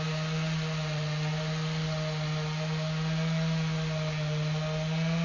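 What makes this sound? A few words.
chainsaw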